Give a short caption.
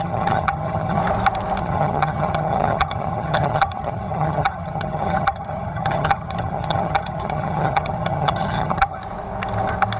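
Trek Stache 9 29+ hardtail mountain bike rolling over a rough, rocky trail.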